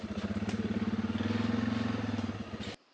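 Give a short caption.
Quad (ATV) engine running steadily while riding.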